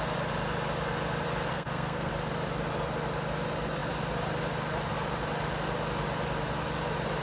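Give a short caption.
Fire engine's diesel engine running steadily at idle, a constant even hum with no change in level.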